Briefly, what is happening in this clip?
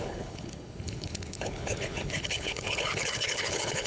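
Eggs frying in butter in a forged skillet over a campfire.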